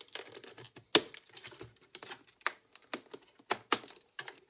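Irregular sharp clicks and snaps of hard plastic as a blade cuts and pries at the plastic rivets of a clear plastic clamshell package. One louder snap comes about a second in.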